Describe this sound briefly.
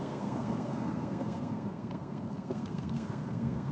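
BMW 318Ci's four-cylinder engine heard from inside the cabin while driving, its revs rising and falling, over steady road and tyre noise.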